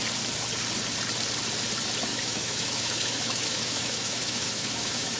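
Garden water feature running: water spilling steadily over the lip of a steel trough and splashing into the basin below.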